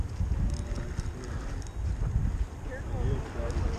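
Wind rumbling on the microphone, with water splashing at the pier's edge where a hooked fish is thrashing beside a landing net, and a faint voice near the end.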